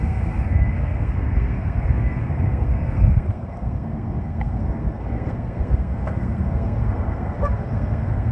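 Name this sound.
goose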